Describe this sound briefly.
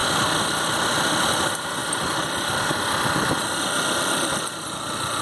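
A small motorcycle's engine running as the bike rides along, mixed with a steady rushing noise.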